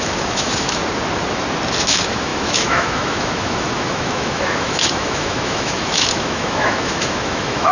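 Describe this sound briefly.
Small birds drinking and bathing at a shallow water bowl.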